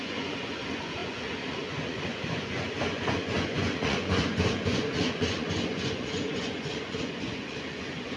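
Freight train of open-top wagons passing close by with a continuous rolling rumble. In the middle of the pass the wheels click regularly over rail joints, about three clicks a second, and this is the loudest part.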